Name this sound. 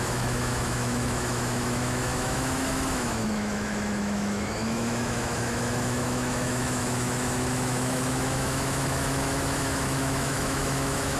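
RC airplane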